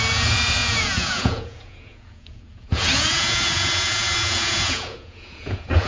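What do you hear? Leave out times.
Milwaukee cordless drill boring a pilot hole straight down through the floor.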